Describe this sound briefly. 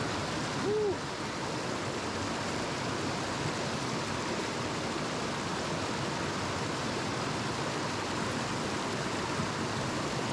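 Creek water rushing steadily over rocks.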